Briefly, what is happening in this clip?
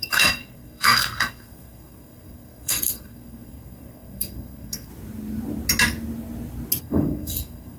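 Metal cutlery clinking and scraping against a plate during a meal, in irregular clusters of short sharp taps with quiet gaps between.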